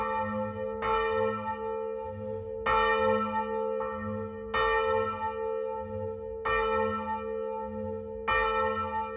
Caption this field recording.
Maletable (Orne), Église Notre Dame de la Salette, Le mécanisme + la Volée